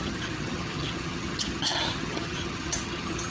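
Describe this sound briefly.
People chewing dill pickle slices dipped in candy powder.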